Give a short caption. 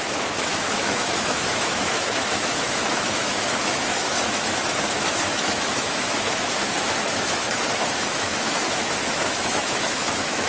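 Heavy rain falling steadily on trees and flooded ground, a constant, even hiss that does not let up.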